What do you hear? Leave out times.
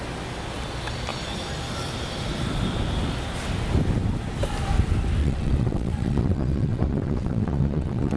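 Wind buffeting the camera's microphone while riding a bicycle.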